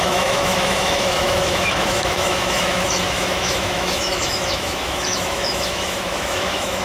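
Empty iron-ore freight wagons rolling away on the track: a rumble with steady metallic ringing from the wheels, fading as the last wagons recede. A few short high chirps come in the second half.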